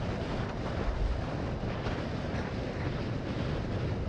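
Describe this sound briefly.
Heavy wind buffeting the microphone of a rider moving at speed on an electric scooter.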